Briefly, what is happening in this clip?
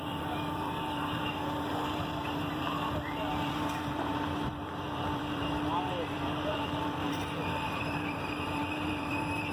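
Steady hum of fairground ride machinery, a low drone with a fainter higher tone held through it.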